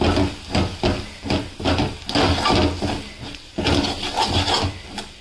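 Metal spatula scraping and stirring ground-spice masala frying in oil in a steel kadhai, in short strokes about two a second, with a light sizzle. The masala is being fried until the oil separates from it.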